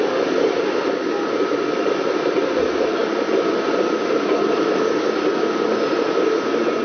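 Radio-controlled model tractor and tipping trailer running while the trailer body tips a load of soil. A thin, steady whine, typical of the model's hydraulic tipping pump, stops near the end over a constant mechanical din.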